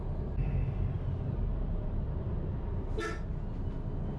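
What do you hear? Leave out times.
Ride noise inside a moving London bus: a steady low engine and road rumble, with frequent clicks and rattles from the bodywork.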